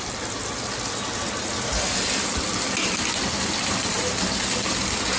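Low, steady hiss from a gas stove burner heating a lump of charcoal in its flame, with a pot of curry cooking on the next burner. It grows slightly louder, with one light click about three seconds in.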